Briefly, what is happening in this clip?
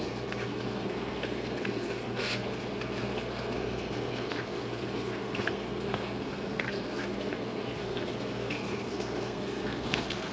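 Domestic cat eating wet tuna from a bowl: small, irregular wet smacking and lapping clicks over a steady background hum.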